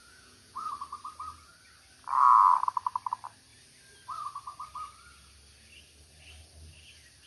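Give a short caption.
Caged zebra dove decoy cooing: about eight short bursts of fast staccato coos, a few of them much louder, with faint chirps of other birds in between.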